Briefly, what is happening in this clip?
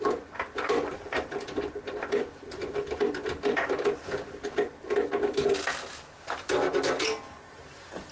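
Small screwdriver turning the case screws out of the back of a NAS enclosure: irregular light clicks and metal-on-metal scraping.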